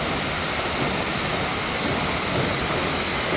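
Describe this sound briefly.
WashTec EasyWash rollover car wash at work.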